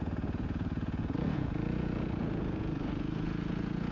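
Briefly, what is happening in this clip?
Suzuki 450 dirt bike's single-cylinder four-stroke engine running close up while the bike is ridden, its pitch rising and falling with the throttle.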